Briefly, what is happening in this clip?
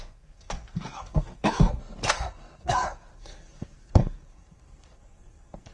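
Scattered sharp plastic clacks and knocks of Nerf foam-dart blasters being handled.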